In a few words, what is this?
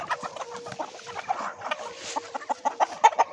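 chicken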